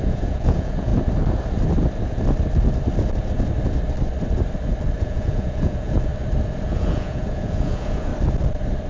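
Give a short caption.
Wind rushing over a helmet-mounted microphone, with the steady drone of a 2015 Can-Am Spyder RT's three-cylinder engine cruising in fourth gear at about 60 km/h.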